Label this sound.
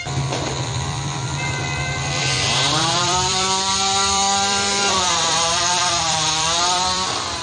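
motorcycle horn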